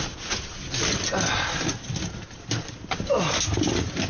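Trash being rummaged through by hand in a dumpster: a plastic bag rustling and crinkling among irregular clatters and knocks of junk being shifted.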